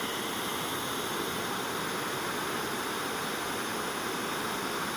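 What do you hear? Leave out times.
Steady rush of river water churning through white-water rapids.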